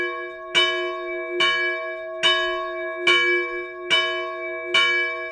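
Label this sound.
church bell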